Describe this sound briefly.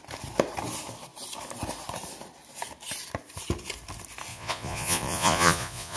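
Heritage baseball card box and foil packs being opened by hand: paper tearing and wrappers crinkling.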